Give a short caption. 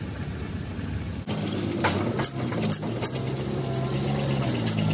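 Metal carburetor parts clicking a few times as they are handled and taken apart over a steady low background.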